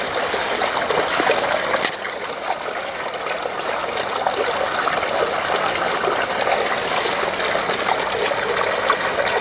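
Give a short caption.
Water trickling and running steadily.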